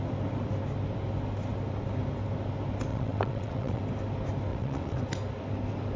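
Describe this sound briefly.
Small carving knife scraping and cutting into pumpkin flesh, with a few sharp little clicks, over a steady low background hum.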